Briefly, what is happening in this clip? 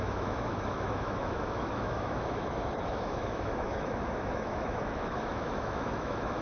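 Steady rush of water from a small waterfall and stream running into a pond.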